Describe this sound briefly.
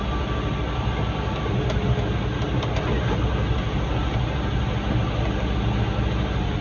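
Mitsubishi dump truck's diesel engine running steadily under load, heard from inside the cab, as the truck drives over a muddy, potholed dirt track.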